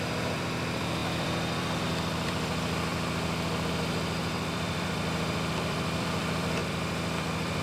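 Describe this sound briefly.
Honda Goldwing motorcycle engine idling steadily.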